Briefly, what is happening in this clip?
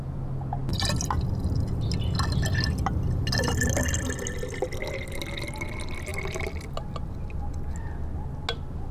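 Fresh lemon juice trickling and dripping from a hand-operated lever citrus press into a glass bottle.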